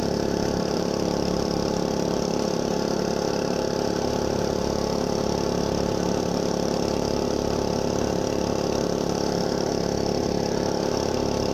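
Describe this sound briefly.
Monster Moto 105cc mini bike's small single-cylinder four-stroke engine running at a steady, unchanging pitch.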